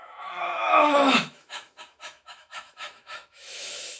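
A man lifting weights groans with effort, loud and falling in pitch, as he holds a barbell curl. This is followed by quick panting, about four short breaths a second, and then a longer hissing exhale near the end as he lowers the bar.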